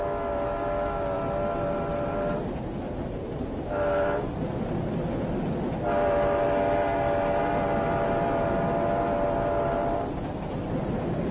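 Locomotive horn blowing three blasts, long, short, long, over the steady rumble of a moving train.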